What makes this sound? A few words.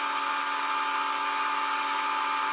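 metal lathe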